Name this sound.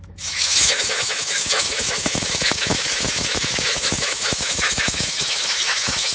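compressed air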